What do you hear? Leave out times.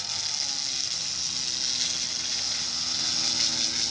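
Kazumi SUM 328 brush cutter's small engine running, its pitch wavering up and down. Over it is a steady hiss as the spinning metal blade grinds against concrete, throwing sparks.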